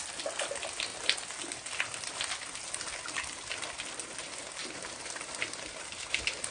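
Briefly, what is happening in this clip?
Water from a small waterfall falling and splashing onto rock: a steady hiss full of small drips and spatters.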